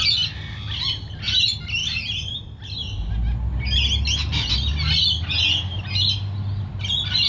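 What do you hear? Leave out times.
A large flock of rainbow lorikeets calling without pause, a dense chatter of short, high calls.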